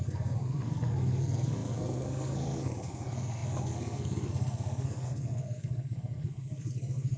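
Motorcycle engine running at low speed with a steady, fast low putter, heard from on the bike.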